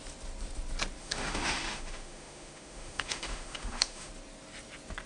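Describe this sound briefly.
Serrated bread knife sawing through a baked loaf cake, a scratchy rasp with crisp little clicks from the crust and the baking paper beneath.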